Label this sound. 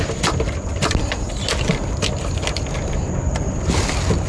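knocks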